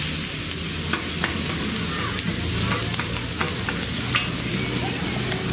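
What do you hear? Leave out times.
Food sizzling on a hot cooking surface.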